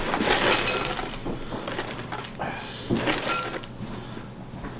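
Dry cereal squares poured from a cardboard box into a glass bowl, a crackly rattle against the glass. It is densest for about the first second and a half, then thins to a lighter patter with a short burst near three seconds.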